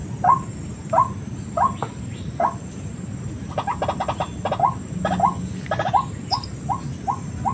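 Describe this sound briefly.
White-breasted waterhen (ruak-ruak) calls.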